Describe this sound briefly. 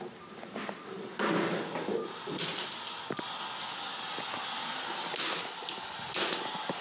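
Handling noise from a handheld phone camera being moved about: scattered bumps, clicks and rustles.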